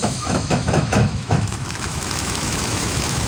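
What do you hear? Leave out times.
A large flock of racing pigeons taking off together from a transport truck's crates: a dense rush of beating wings that slowly fades as the birds fly off.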